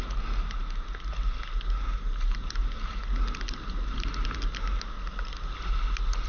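Wind buffeting the microphone of a camera held low over the sea, a gusting low rumble, with many irregular sharp ticks and a faint steady high hum.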